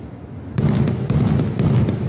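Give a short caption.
Aerial fireworks shells bursting overhead.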